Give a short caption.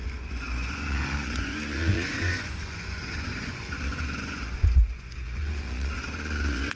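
Honda CR250 two-stroke motocross bike ridden off-road, the engine revving up and down over and over as the throttle is worked, over a heavy low rumble.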